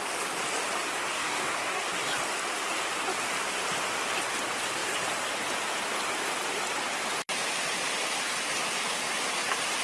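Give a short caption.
Fast-flowing river rapids rushing over rocks: a steady noise of running water.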